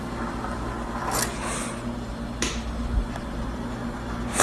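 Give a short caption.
Pastry wheel cutting a thin sheet of rolled dough into strips on a stone countertop: soft scraping and rustling over a steady low hum, with a few short sharper rustles.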